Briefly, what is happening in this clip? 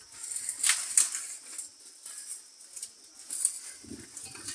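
Fresh green leaves rustling and crackling in irregular bursts as they are handled and pressed down over a pot of peeled sweet potatoes.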